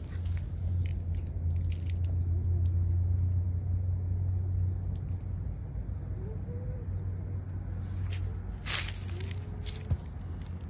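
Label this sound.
footsteps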